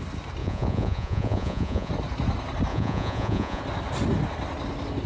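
A heavy truck's engine running at the curb amid street traffic, with a brief hiss about three and a half seconds in and the thuds of footsteps and handling on the microphone.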